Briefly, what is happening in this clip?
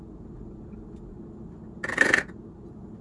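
A glass mixing bowl tipped over a funnel in a glass jar.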